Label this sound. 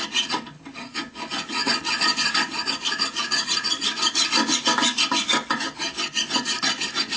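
metal file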